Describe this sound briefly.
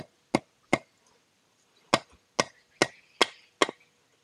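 Firewood being chopped.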